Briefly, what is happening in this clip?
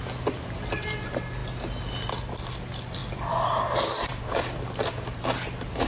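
Close-miked eating: chopsticks clicking against ceramic bowls and plates, with chewing and mouth noises, over a steady low hum.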